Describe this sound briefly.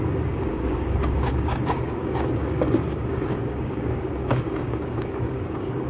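A kitchen knife scraping along and slitting a small cardboard box open, with scattered short taps and scrapes as the box is handled, over a steady low hum.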